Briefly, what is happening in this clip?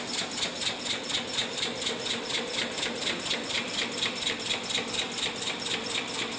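Automatic sink-welding machine welding a stainless steel sink basin into a countertop along its rim.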